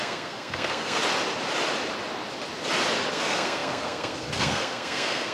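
Intermodal freight train rolling past: a steady rushing noise of wheels on rail, rising and falling every second or two as the cars go by.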